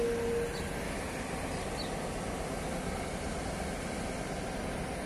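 Steady low rumble of heavy machinery on a construction site during a crane lift. A steady high tone fades out within the first second.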